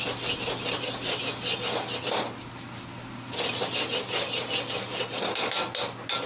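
Metal ladle scraping and clanking against a wok as fried rice is stirred and tossed, in quick repeated strokes over a steady low hum. The strokes ease off briefly about two and a half seconds in, then pick up again, with a few sharp clanks near the end.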